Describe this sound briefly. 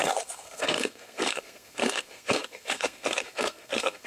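Hard ice being bitten and chewed: a rapid, irregular run of loud crunches and cracks as the ice breaks between the teeth.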